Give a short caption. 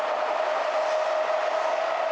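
Hamburg Hochbahn DT3-E U-Bahn train heard from inside the car while underway: running noise with the electric traction drive's whine slowly rising in pitch and growing louder as the train picks up speed.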